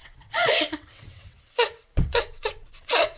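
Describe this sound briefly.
Two girls laughing close to the microphone in a string of short bursts.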